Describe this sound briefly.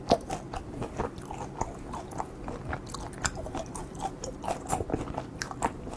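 Biting into and chewing pan-fried hotteok dumplings: crisp crust crunching and wet mouth clicks, coming in quick irregular runs.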